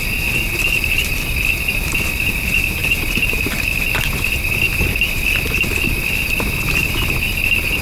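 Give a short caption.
Steady high-pitched trilling of night insects, one continuous chorus holding a single pitch, with a few faint clicks.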